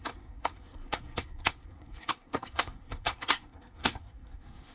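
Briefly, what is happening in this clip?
Plastic retaining clips of an HP all-in-one PC's screen bezel snapping into place as the panel is pressed down along its edges.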